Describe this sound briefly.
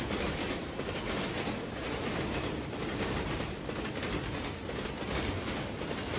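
Diesel train rolling past: a steady heavy rumble of the cars with a regular clatter of wheels over the rail joints.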